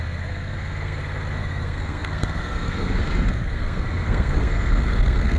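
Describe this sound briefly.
Honda NC700X's parallel-twin engine idling.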